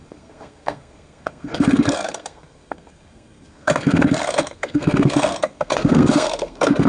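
Recoil starter of a 22cc two-stroke hedge trimmer engine being pulled repeatedly, the engine spinning over with its spark plug out and grounded against the engine for a spark test. One pull about one and a half seconds in, then short pulls about once a second from about halfway on, each a quick run of rapid strokes.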